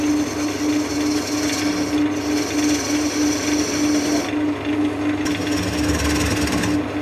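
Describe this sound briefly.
A grinder runs with a steady, high hiss of steel being ground as a bowl gouge is sharpened.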